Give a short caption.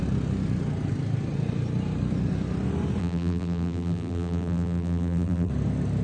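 Motorcycle engine running steadily during a ride on a rough dirt road, with a constant hiss of wind and road noise.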